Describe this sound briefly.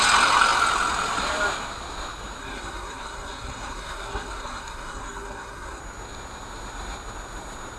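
Steady low rumble of a car's engine and tyres heard from inside the cabin as it creeps along in slow traffic.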